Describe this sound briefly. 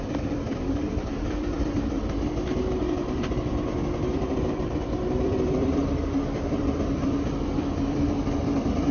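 Heavy diesel engine running steadily at a distance, with a low rumble and a wavering hum that slowly grows louder.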